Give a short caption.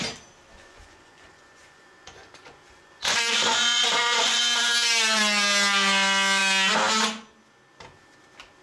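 Handheld power tool cutting through a mobile home's plywood subfloor, at the edge of a rotted section.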